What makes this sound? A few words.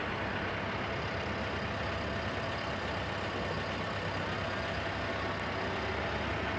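vehicle engine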